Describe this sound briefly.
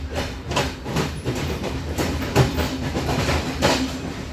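Passenger train carriage running at low speed, its wheels clacking irregularly over rail joints and switches over a steady low rumble, heard from an open carriage window.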